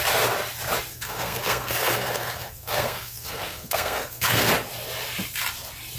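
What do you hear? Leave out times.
Gloved hands mixing coarse bath salts (sea salt, Himalayan pink salt and black lava salt) in a plastic bowl.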